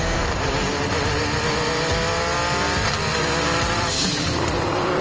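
The Hoonipigasus race car's twin-turbo flat-six accelerating hard, its pitch rising steadily through the revs. A brief sharp burst of noise comes about three and a half seconds in.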